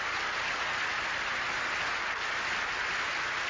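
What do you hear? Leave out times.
Studio audience applauding steadily.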